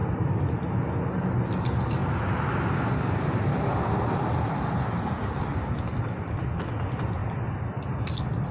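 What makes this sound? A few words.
background rumble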